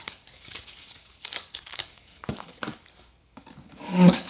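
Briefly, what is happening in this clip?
Cardboard camera packaging being handled and opened by hand, in short, separate rustles, scrapes and crinkles of card and paper.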